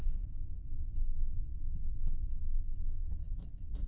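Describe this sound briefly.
A car driving along a rough village street, heard from inside the cabin.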